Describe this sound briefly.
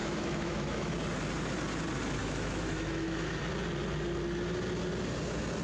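Diesel engine of an Escorts F17 pick-and-carry crane running steadily while it hoists and swings a heavy cable drum, its engine speed shifting a few times as the lift is worked.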